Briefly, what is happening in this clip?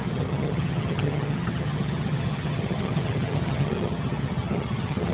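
Honda Gorilla's small four-stroke single-cylinder engine, breathing through an OVER aftermarket muffler, idling steadily.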